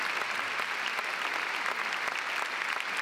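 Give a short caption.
Large audience applauding.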